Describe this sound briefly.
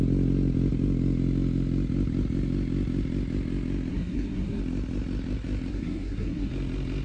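BMW S1000R's inline-four engine idling steadily through a full Arrow exhaust with an Akrapovic carbon silencer.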